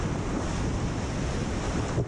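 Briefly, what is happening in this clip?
Steady loud roar of whitewater rapids heard from a kayak running them.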